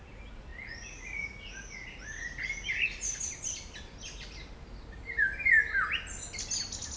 Diraki, Srdoci, blacbirds
Blackbirds, summer time.
recording setup: M/S(Sony stereo condenser via Sony MD @ 44100KHz 16Bit